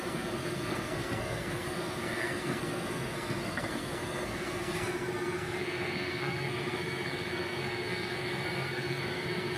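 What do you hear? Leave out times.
Blue Star inverter split AC outdoor unit running steadily under gas charging: an even hum of compressor and condenser fan with a steady mid-pitched tone.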